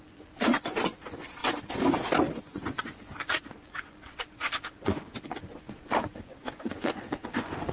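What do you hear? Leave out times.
Hands working on a wooden planter box: scattered sharp clicks and knocks at irregular intervals.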